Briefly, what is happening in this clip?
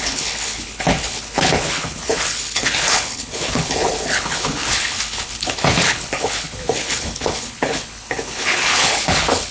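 Wooden spoon stirring and scraping meat and tomato paste in an aluminium pot, with irregular knocks of the spoon against the pot over the sizzle of the food frying in oil.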